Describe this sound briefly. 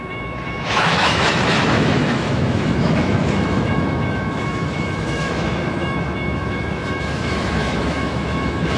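Freight train of covered hopper cars rolling slowly past a grade crossing, wheels clacking over the rail joints.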